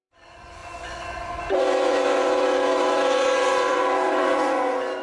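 A low rumble builds up, then a locomotive air horn sounds one long, steady chord of several notes from just under two seconds in, easing off slightly before it cuts off near the end.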